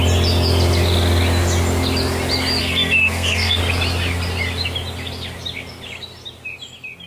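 Many birds chirping with quick high calls over a low steady hum, the whole sound fading out steadily toward silence near the end.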